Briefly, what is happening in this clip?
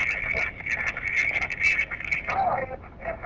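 Indistinct voices and background noise played back through the small speaker of a handheld media player, tinny and narrow with no clear words.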